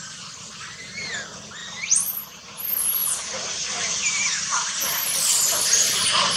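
High-pitched animal calls: a scatter of rising and falling chirps over a steady outdoor hiss, louder and busier from about two and a half seconds in.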